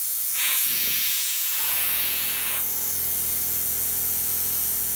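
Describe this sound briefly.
Compressed air hissing from a straw nozzle aimed at a milling cutter, the flow swelling and dropping a few times.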